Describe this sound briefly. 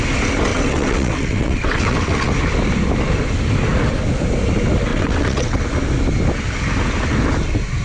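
Wind buffeting an action camera's microphone on a mountain bike descending a dirt trail at speed, mixed with the rumble of the tyres rolling over the ground. The rush is loud and steady.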